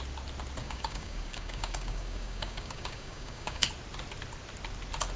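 Typing on a computer keyboard: irregular key clicks, with two sharper clicks about three and a half and five seconds in.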